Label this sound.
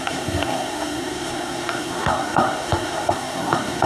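spoon and bowl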